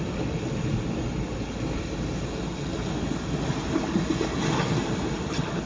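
Steady low rumble of seaside ambience: wind on the microphone and waves against the shore rocks, with one faint bump just after the start.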